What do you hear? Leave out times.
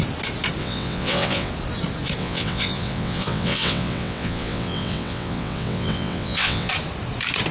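Irregular sharp clicks and knocks, coming singly and in small clusters.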